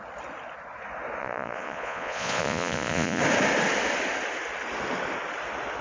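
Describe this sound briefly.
Small waves breaking on a pebble shore.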